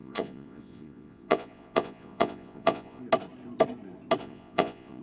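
Claw hammer driving nails into a wooden stud wall frame: one strike, a pause, then a steady run of strikes about two a second, each with a short metallic ring.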